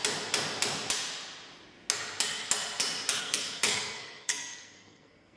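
Small hammer tapping a steel bolt into the stabiliser's mounting hole, driving the dowel pin out the other side: quick ringing metal-on-metal taps, about three a second, in two runs with a short pause between, then one last blow before the ringing dies away.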